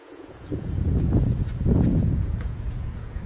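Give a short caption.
Wind buffeting the microphone in gusts.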